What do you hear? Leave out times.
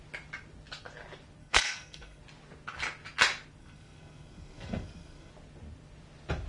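A dozen or so irregular sharp clicks and knocks of hard objects being handled.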